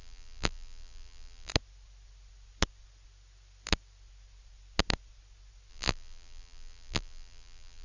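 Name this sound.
clicks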